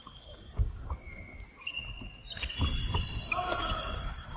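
Court shoes squeaking on a polished wooden badminton court during play, with a few short high squeals, low footfall thuds and a couple of sharp smacks, the loudest about 2.4 s in.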